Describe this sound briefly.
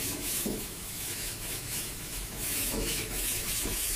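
A cloth duster rubbing marker writing off a whiteboard: faint, repeated back-and-forth wiping strokes.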